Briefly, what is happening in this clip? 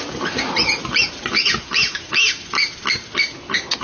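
Repeated high-pitched distress cries of a small prey animal held in a leopard's jaws, coming in quick series one after another; the animal is still alive and dying.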